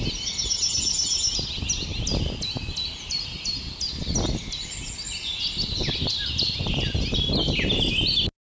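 Several small birds chirping and twittering over a low, uneven rumble of outdoor noise; the sound cuts off suddenly near the end.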